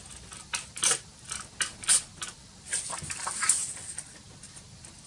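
Sheets of card and paper being handled and laid down on a cutting mat: a string of short rustles and light taps, stopping about four seconds in.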